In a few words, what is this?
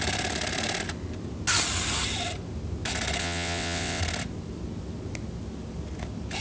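bionic hand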